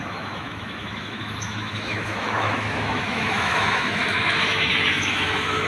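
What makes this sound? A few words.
vehicle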